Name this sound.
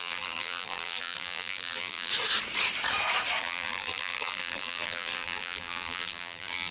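dog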